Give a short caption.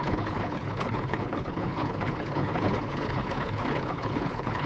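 Steady rain falling, fairly quiet, with scattered single drops ticking on a surface.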